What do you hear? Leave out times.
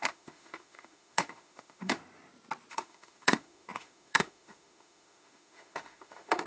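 Plastic DVD and Blu-ray cases being handled, shuffled and set down on a wooden table: irregular clicks and knocks.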